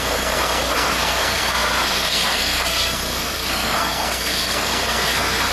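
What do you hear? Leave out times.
Kärcher pressure-washer jet hissing steadily as it sprays cold water over a car engine that is idling from a cold start.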